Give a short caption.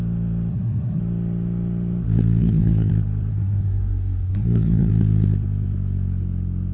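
BMW R nineT's boxer-twin engine through its Akrapovic exhaust, ridden on the road. The engine note rises and falls with the throttle, with several short louder stretches where the pitch jumps, as at gear changes.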